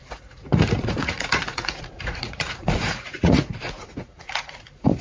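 Tarot cards being shuffled by hand: clusters of quick papery clicks, with a louder knock about three and a half seconds in.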